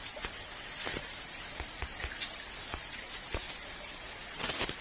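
Insects droning at a steady high pitch, with irregular small clicks and scrapes of a knife being worked by hand, carving something held in the hands.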